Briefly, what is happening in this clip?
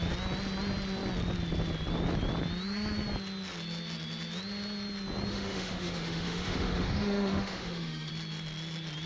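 Electric multicopter's motors and propellers running, heard from the camera mounted on it. The hum's pitch wavers up and down with throttle, and a few louder rushing bursts come through.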